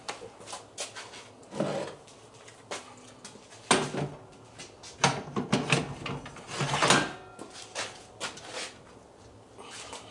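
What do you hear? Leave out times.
Steel parts of a Brodbeck Ironworks belt grinder clanking, knocking and scraping as the flat platen attachment is taken off and a small-wheel attachment is fitted, with the grinder motor off.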